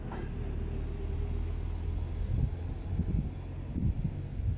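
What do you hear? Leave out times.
Truck engine running with a steady low rumble.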